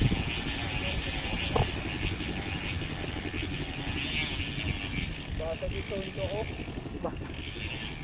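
Wind and road rumble from a bicycle rolling slowly while coasting, with a steady high-pitched band of ticking or hiss throughout. Brief voices come in about five and a half seconds in.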